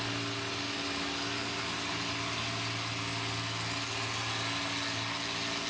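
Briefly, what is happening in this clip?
Antique farm tractor's engine running steadily under load at a nearly constant pitch as it pulls a weight-transfer sled at low speed.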